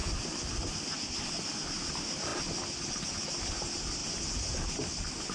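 A chorus of cicadas buzzing steadily and high-pitched, with soft footsteps on a concrete path.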